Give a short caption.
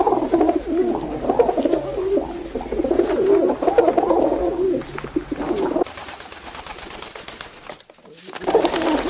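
A flock of feral pigeons cooing, many overlapping coos at once.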